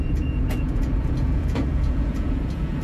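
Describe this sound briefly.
A Helsinki tram running along its line with a steady low rumble.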